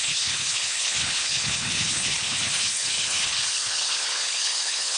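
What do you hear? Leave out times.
Mogiana No. 761, a 1945 American-built steam locomotive, standing and venting steam with a steady hiss.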